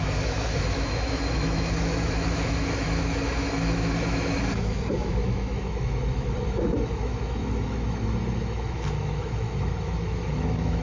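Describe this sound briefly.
Handheld electric heat gun running, its fan giving a steady rush of air over a low hum as it softens a vinyl sticker's adhesive on a bus's metal side.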